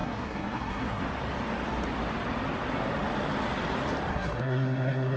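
Street traffic noise, an even rush of passing vehicles. About four and a half seconds in, a low steady hum begins.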